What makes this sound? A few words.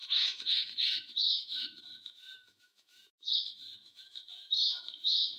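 balloon pump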